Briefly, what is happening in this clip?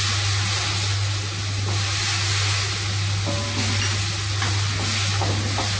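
Drumstick pieces dropped into hot oil in a kadai, sizzling and frying as they are stirred with a spoon; the sizzle starts suddenly just after they go in and holds steady.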